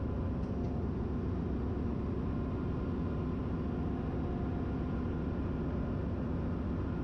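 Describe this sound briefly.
Steady engine-room machinery noise: a constant low drone and hum with a few faint steady tones, unbroken throughout.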